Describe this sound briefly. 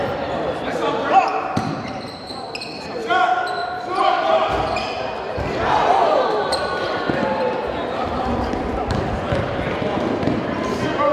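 Basketball bounced on a hardwood gym court during play, with sneakers squeaking and players and spectators shouting, all echoing in the large hall.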